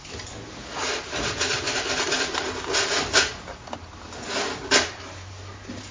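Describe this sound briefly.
Wood rubbing and scraping by hand as a violin's ribs and upper block are worked for gluing, in two long stretches with a short pause between.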